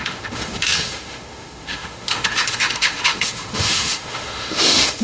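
Light metallic clicks and small rattles of hand-work on a steel tool cabinet, turning and fitting its parts, with a quick run of ticks in the middle and one louder brief scrape near the end.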